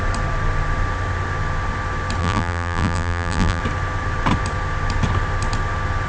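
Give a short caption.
Irregular, scattered clicks of a computer keyboard and mouse being used at a desk, over a steady background hum.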